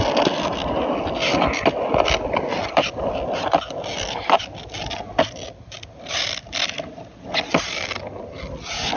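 Skateboard rolling, its wheels making a steady rumble with a sharp click roughly once a second.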